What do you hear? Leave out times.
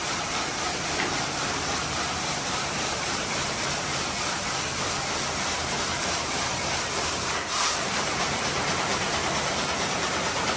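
Compressed air hissing steadily from a mine's air-powered winch as it works an ore bucket.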